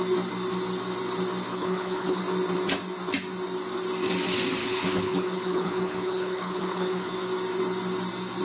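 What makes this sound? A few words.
sewing machine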